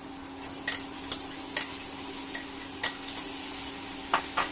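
Light clicks and taps of a small bowl and utensils as chopped tomato is tipped into a frying pan of vegetables, about eight scattered ticks over a faint steady hum and soft sizzle.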